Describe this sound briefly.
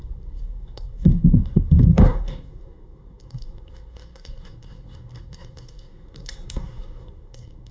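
Small screwdriver turning little screws out of a PCB holder's foot bar: faint scratchy ticks and clicks of the driver in the screw heads.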